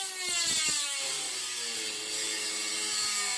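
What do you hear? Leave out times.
Brittle rusted steel helmet pieces scraped and knocked about on a wooden bench in short, irregular bursts.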